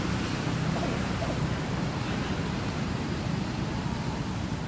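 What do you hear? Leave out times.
Steady rushing outdoor background noise, strongest in the low range, with no distinct sounds standing out.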